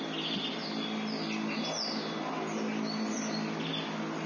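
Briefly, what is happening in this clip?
Small songbirds chirping and trilling, heard through a television's speakers from a winter bird-feeder video.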